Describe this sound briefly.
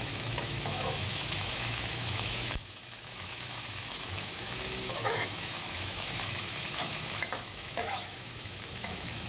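Sliced chillies and shallots sizzling in hot oil in a non-stick wok, stirred steadily with a metal spatula that scrapes over the pan now and then.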